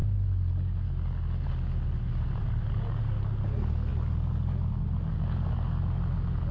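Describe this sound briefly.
Off-road 4x4's engine running steadily under load.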